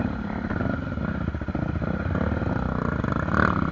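Honda XR250 Tornado's single-cylinder four-stroke engine, kitted to 280cc with an aftermarket exhaust, running steadily as the bike is ridden slowly.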